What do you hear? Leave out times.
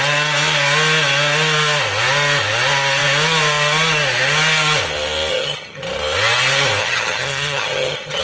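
Chainsaw cutting into the base of a red fir snag to fell it, the engine labouring under load with its pitch wavering up and down.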